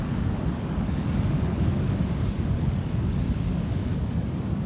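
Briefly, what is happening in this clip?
Pacific Ocean surf breaking and washing onto a sandy beach, a steady hiss of waves, with wind on the microphone adding an uneven low rumble.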